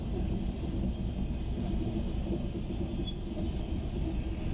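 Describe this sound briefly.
Brake van running along the rails behind a steam tank engine: a steady rumble of wheels on the track.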